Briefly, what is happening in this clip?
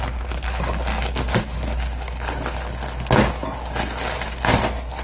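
Silver plastic mailer package crinkling and rustling as it is handled and torn open.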